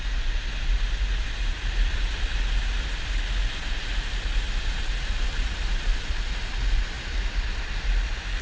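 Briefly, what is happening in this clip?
Water of the lower tier of Tinuy-an Falls rushing over its rock lip, heard close up as a steady roar with a deep rumble beneath.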